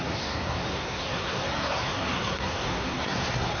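Steady outdoor background noise with a low rumble of wind on the microphone, and a faint click about three and a half seconds in.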